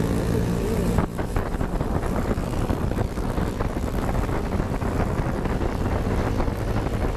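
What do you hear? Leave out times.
GY6-swapped Honda Ruckus scooter engine running at road speed under wind noise on the camera microphone.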